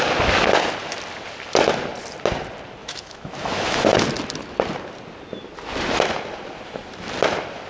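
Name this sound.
fireworks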